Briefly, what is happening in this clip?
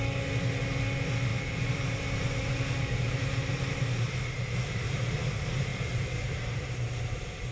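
Two-stroke snowmobile engine under way, revved up and down in several short throttle blips.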